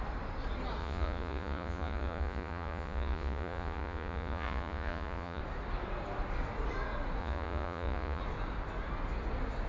Wujiaochang, Yangpu District - The crowd
Sitting square edge, Traffic Sound, Binaural recording, Zoom H6+ Soundman OKM II